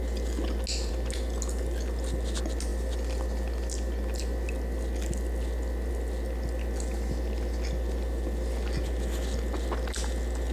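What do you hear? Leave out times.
A person chewing and biting food close to the microphone, with sharp mouth clicks and crunches scattered throughout, over a steady low hum.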